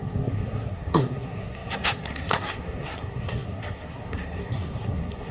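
Tennis ball struck with a racket and bouncing on a clay court: a few sharp knocks between about a half and two and a half seconds in, over a low steady outdoor background.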